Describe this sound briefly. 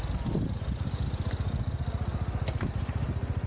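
Honda Super Cub's single-cylinder four-stroke engine running as the bike rides along, with a fast, even pulsing.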